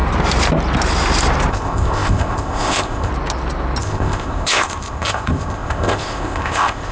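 Footsteps crunching on gravel, with a scatter of light clicks and jingles over a steady low rumble. The loudest clicks come about two thirds of the way through.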